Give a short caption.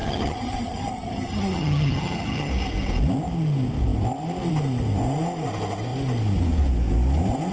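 Race pickup truck's engine heard from inside the cab, running steadily at high revs.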